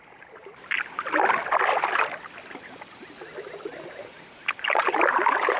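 Kayak paddle strokes in the water: two splashing, dripping strokes, the first about half a second in and the second near the end.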